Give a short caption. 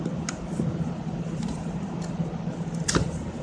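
Hands breaking the seal and opening a smartphone's cardboard box: scattered scrapes, clicks and rustles of card and plastic.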